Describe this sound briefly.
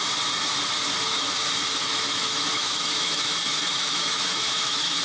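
Sawmill band saw running steadily as it rips a slab of rain tree wood.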